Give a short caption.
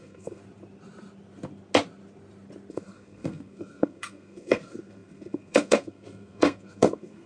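Knife cutting apples into pieces on a cutting board: irregular sharp knocks of the blade striking the board, in small clusters with pauses between them.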